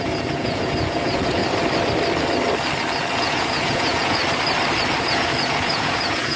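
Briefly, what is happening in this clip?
Helicopter engine and rotor noise heard from the open cabin door while hovering, loud and steady. A fast, rhythmic pulsing runs through its high whine.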